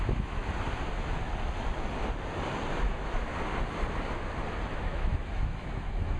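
Small Gulf of Mexico waves breaking and washing up a sandy beach, a steady surf wash, with wind buffeting the microphone in low rumbling gusts just after the start and again near the end.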